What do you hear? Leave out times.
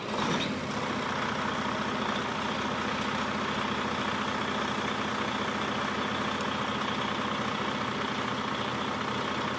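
Detroit DD15 inline-six diesel in a Freightliner Cascadia idling steadily after an engine swap, running smoothly.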